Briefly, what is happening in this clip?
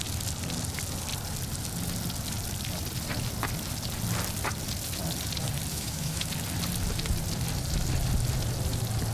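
Water spraying from a garden hose onto a dirt road: a steady hiss with scattered small ticks.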